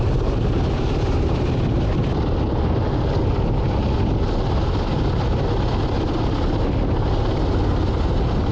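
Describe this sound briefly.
UH-60 Black Hawk helicopter flying in low and hovering overhead, its rotor and turbine noise steady and loud.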